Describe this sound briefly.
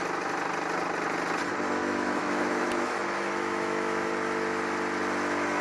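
Semi-automatic concrete block making machine running: a loud, steady mechanical drone from its motors.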